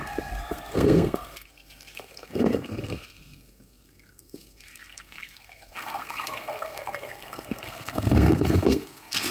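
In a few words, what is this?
running water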